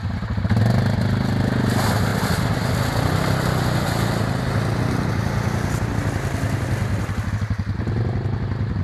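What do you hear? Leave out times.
ATV engine running hard under load as the quad churns through deep mud and water, its wheels spinning and throwing mud.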